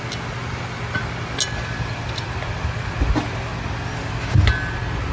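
A few sharp metallic clicks and clinks as a steel engine valve is slid into its guide and seat in a cylinder head. The loudest click is about one and a half seconds in. Another comes near the end with a short ring.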